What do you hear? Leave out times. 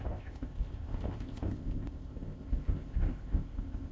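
Wind rumbling on the microphone over open sea.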